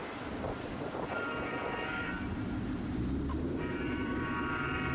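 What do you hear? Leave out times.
Diesel locomotive air horn sounding several notes at once as a freight train approaches.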